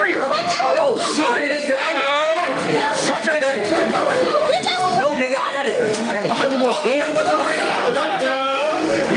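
Chatter of many teenage voices talking over each other in a large room, with a few sharp hand claps.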